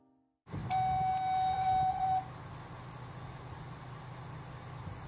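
A radio dispatch alert tone, one steady high beep lasting about a second and a half, cuts in suddenly after a moment of near silence, the tone that opens an EMS last-call broadcast. A steady low hum runs under it and carries on after the beep stops.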